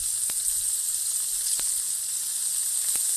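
Bacon and a flour-dredged haddock fillet frying in very hot oil in a skillet: a loud, steady sizzle with a few sharp pops scattered through it.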